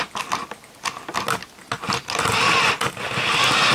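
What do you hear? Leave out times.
Power drill with a hole saw cutting through the metal top of an old spray cream can.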